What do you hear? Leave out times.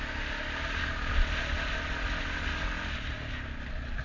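ATV engine running steadily as the quad rides a rough dirt trail, under a heavy low rumble, with short rattles and scrapes from bumps along the way.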